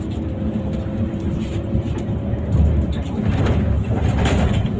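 City bus running, heard from inside the cabin: a steady low engine and road rumble with a faint whine over the first couple of seconds and a few short rattles in the second half.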